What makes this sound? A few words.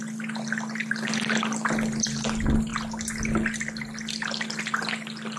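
pond water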